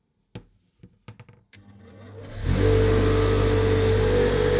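A few sharp clicks, then a Clarke 8-inch bench grinder's motor spins up to speed over about a second and runs with a steady hum and whine.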